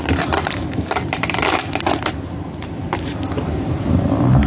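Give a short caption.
Letter opener scraping and prying at a tightly taped package, with crinkling of the tape and wrapping as gloved hands turn and work it. Irregular scratches and small clicks go on throughout.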